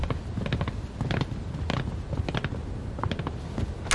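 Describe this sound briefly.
Footsteps on a hard floor, a series of sharp clicks.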